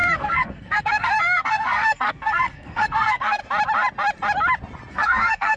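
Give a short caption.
A huge flock of geese calling, a dense chorus of many overlapping honks and yelps.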